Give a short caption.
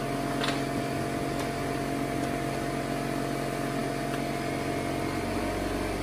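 A motor running with a steady hum.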